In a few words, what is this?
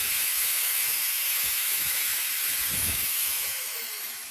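angle grinder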